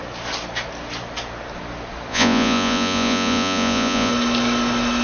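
A few light handling clicks, then, about halfway through, a metal lathe starts up and its motor and spindle run with a steady hum.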